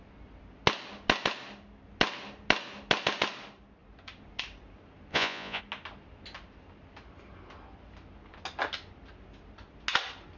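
Airsoft rifle test-fired in semi-automatic: about twenty single sharp shots in short, irregular strings, starting about half a second in and stopping near the end, with pauses between the strings.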